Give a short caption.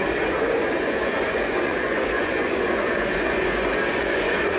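Lionel O-gauge model train running steadily along its track.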